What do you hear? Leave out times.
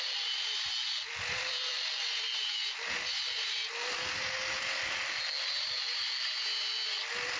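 Handheld electric power tool cutting through the thin steel wire spokes of a fan guard: a loud run of cutting noise over the motor's whine, which dips and picks up again a dozen or so times as it is eased off between cuts.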